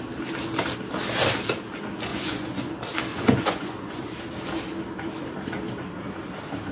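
Hands pressing and rubbing salt over a raw beef fillet in a plastic container: faint gritty rustles and scrapes, with a few brief soft crunches.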